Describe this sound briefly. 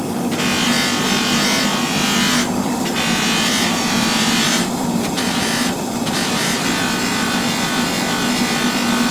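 An electric machine in a metalworking shop runs steadily with a hum and hiss.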